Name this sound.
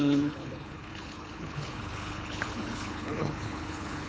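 chanting voice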